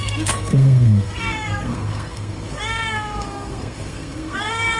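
A cat meowing faintly about four times, each meow rising and then falling in pitch. A brief low voice is heard about a second in.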